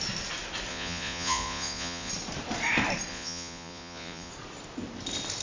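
Small dog whimpering in short bursts as it wrestles a plush toy, with a louder burst about two and a half seconds in.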